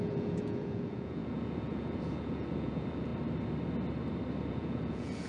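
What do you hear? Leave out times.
Steady drone of a jet airliner heard from inside the cabin in flight, with a low steady hum.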